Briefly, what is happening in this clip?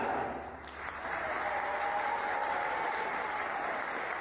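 Audience applauding as a brass band's final chord dies away.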